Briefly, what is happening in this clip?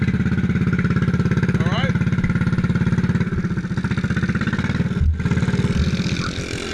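Racing lawn mower's small single-cylinder petrol engine being got going after hard starting: a run of irregular low thumps.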